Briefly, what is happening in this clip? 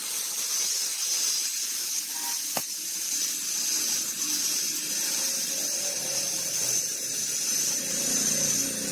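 Electric angle grinder with a thin cutting disc running and cutting through welded steel wire mesh, a steady high-pitched hiss of the disc on the wires.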